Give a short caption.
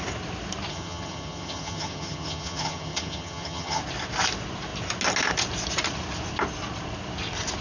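Small tools and parts being handled on a workbench during clock repair: scattered light clicks, clinks and scrapes.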